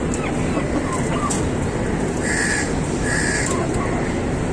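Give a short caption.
Desi chickens clucking and chirping softly as they feed.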